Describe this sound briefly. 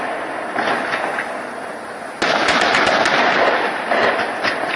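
Fireworks display.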